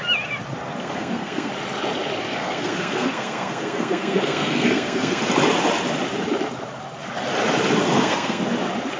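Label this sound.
waves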